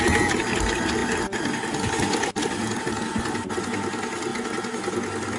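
KitchenAid stand mixer running with its wire whisk attachment, beating butter and sugars in a stainless steel bowl: a steady motor whir.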